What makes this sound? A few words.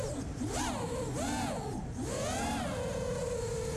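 RC aircraft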